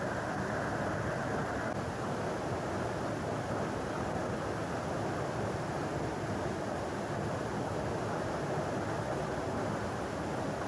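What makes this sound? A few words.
river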